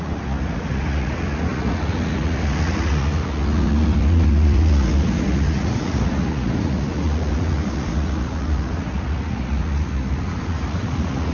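Road traffic: a steady hum of passing vehicles, with one louder vehicle going by about three to five seconds in, its low engine rumble swelling and fading.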